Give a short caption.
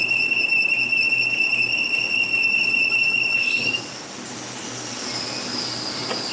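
Lathe cutting tool facing a metal ring held in the chuck, squealing with a steady high-pitched chatter tone over the running lathe.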